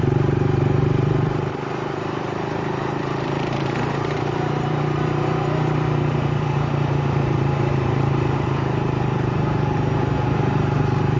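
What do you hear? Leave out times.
Steady engine hum and road noise heard from on board a moving vehicle.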